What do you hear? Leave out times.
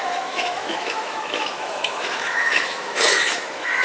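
Wet squishing of rice being mixed by hand into runny masoor dal on a steel plate, with chewing. Three brief, louder wet noises stand out.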